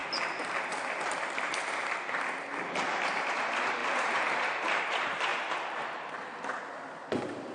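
Applause with many quick claps echoing in a large hall, fading away near the end, followed by a single sharp knock of a table tennis ball struck with a paddle about seven seconds in.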